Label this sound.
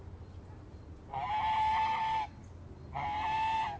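goose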